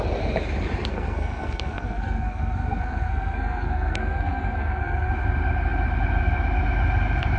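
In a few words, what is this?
train horn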